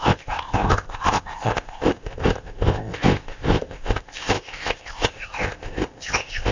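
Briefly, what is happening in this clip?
Thin, hollow ice cubes being bitten and chewed close to the microphone: a dense, irregular run of brittle cracking and crunching.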